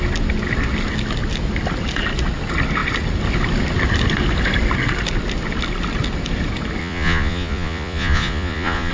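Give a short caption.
Sea kayak paddling on calm water: paddle blades dipping in and pulling through.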